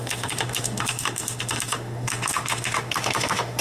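Typing on a Razer BlackWidow Ultimate 2014 mechanical keyboard, its Razer Green clicky switches clicking in quick runs, with a brief pause about two seconds in.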